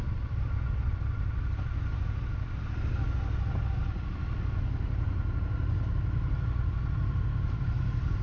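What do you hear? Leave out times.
Motorcycle engine running with a steady low rumble, picked up by a camera mounted on the bike.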